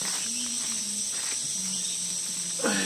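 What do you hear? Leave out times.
Steady high-pitched chorus of insects.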